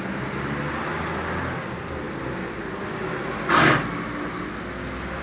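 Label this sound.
vehicle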